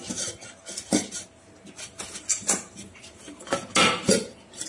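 Stainless steel plate and steel cake vessel clanking and knocking together in a series of sharp clatters as the vessel is inverted onto the plate to turn out a cake, the loudest clanks about three and a half seconds in.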